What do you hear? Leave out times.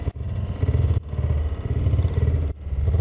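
Ducati V-twin motorcycle engine idling steadily while the bike stands still.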